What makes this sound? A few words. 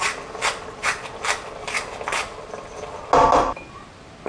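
pepper mill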